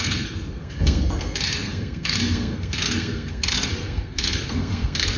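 A hand tool worked in quick, even strokes, about two a second, each stroke a short burst of rapid clicking or rasping, over a steady low rumble.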